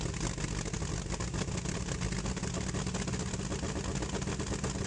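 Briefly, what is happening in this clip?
De Tomaso Pantera's V8 engine running steadily through its exhaust.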